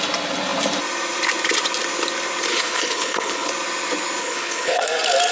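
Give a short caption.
Chopped beans frying in oil in a pan: a steady sizzle with scattered crackles and a few louder clicks, typical of stirring.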